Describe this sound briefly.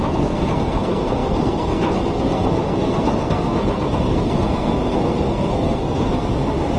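A solar race car's electric drive whines and runs over the road, heard from on board.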